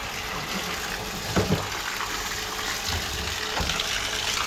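Engine-driven water pump running, with water gushing steadily. A couple of brief knocks come about one and a half and nearly four seconds in.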